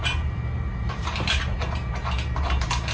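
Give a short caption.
Allen wrench turning a bolt into a metal futon leg bracket: irregular small metallic clicks and short scrapes in clusters.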